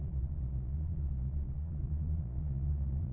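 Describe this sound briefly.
Steady road and wind noise inside the cabin of a 2023 Toyota Camry XSE at highway speed on a windy day, a low even rumble with a lighter hiss above it.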